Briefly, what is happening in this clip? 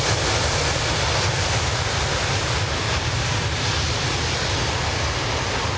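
Boeing 737-800's twin CFM56-7B turbofan engines at departure power as the airliner rolls down the runway away from the listener.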